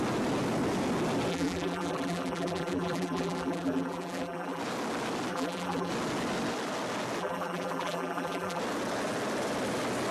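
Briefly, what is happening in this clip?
RAF Westland Sea King search-and-rescue helicopter hovering close overhead during a winch lift: loud, steady rotor and turbine engine noise.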